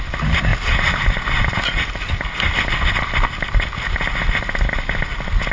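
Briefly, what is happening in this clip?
Mountain bike riding over a bumpy dirt and leaf-covered forest trail: tyre noise on the ground, the chain and frame rattling over bumps, and wind rumbling on the microphone.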